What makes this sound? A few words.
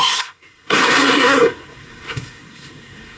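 metal scraping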